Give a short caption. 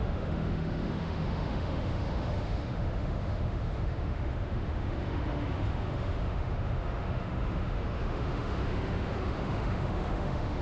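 Steady road noise heard from a moving motorcycle taxi in city traffic: the motorcycle's engine and the surrounding cars and buses blend into a dense, unbroken rush.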